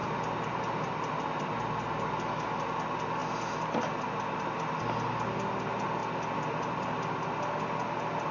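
Steady electrical hum with faint, regular ticking. A low part of the hum steps up and down every three seconds or so.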